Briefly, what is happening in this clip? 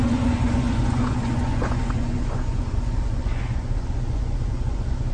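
Ford 400 cubic-inch supercharged V8 idling steadily.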